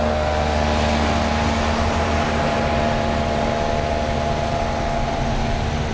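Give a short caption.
A motor vehicle's engine running steadily close by: a low rumble with a steady pitched hum over it.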